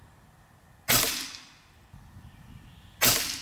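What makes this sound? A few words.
air rifle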